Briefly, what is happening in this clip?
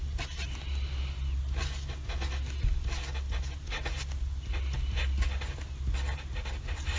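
Felt-tip marker writing on paper: an irregular run of short strokes as words are written out, over a low steady hum.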